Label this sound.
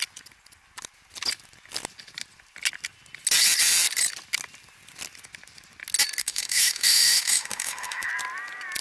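sewing machine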